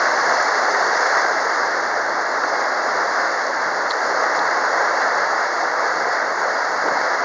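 Steady rushing hiss of water streaming along the hull of a moving tour boat, mixed with the rush of air past the boat.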